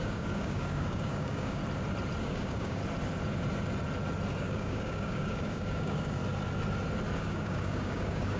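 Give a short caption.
John Deere 5310 tractor-mounted paddy harvester running steadily: a heavy diesel engine drone with a constant high whine over it.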